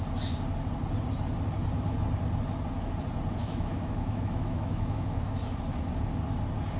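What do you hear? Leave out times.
City road traffic: a steady low rumble of many vehicles.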